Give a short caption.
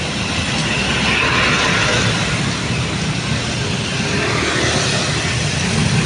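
Slow city street traffic: cars, motorcycles and trucks running past with their engines humming steadily.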